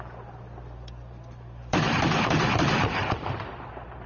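A short burst from the LAV-25's 25 mm M242 chain gun begins about two seconds in. The shots come about three a second, and their reports echo and die away. Before the burst, the echo of the previous burst fades over a steady low hum.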